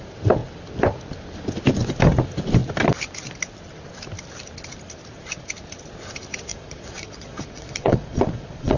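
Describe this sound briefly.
Kitchen knife clicking and knocking against a plastic cutting board in irregular clusters of sharp taps while kiwis are peeled and cut.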